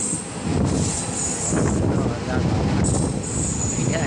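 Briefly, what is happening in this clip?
Train running on rails: a steady loud rumble and rattle of wheels on track, with high-pitched wheel squeal coming and going.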